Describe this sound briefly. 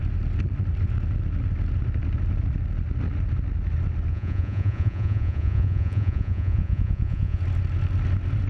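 Onboard sound of a racing kart at speed: its Briggs & Stratton Animal single-cylinder four-stroke engine running hard and steady, with no lifts or big changes in revs.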